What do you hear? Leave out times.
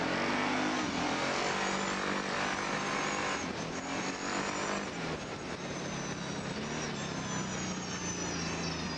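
Kawasaki Brute Force ATV engine running under way, its pitch rising and falling repeatedly as the throttle is opened and eased, over a steady rush of noise.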